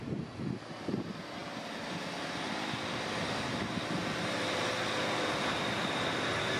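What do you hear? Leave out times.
Northern Class 155 Sprinter diesel multiple unit running along the platform: a steady drone of its underfloor diesel engines and rolling wheel noise.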